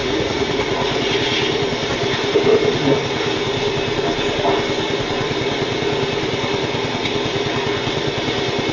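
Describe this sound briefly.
Steady low background hum and noise.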